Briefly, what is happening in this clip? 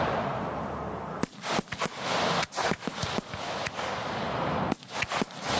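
Fireworks display firing: sharp bangs come in quick clusters, and a rushing hiss fills the gaps between them as the lit fireworks rise.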